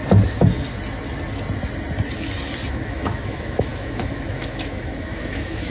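Silicone spatula spreading thick batter in a glass baking dish: three soft knocks in quick succession near the start and one sharp tap on the glass about three and a half seconds in, over a low steady background noise.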